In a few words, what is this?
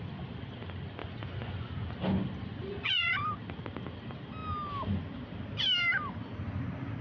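kitten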